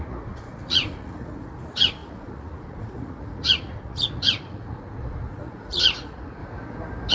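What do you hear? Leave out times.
House sparrow chirping.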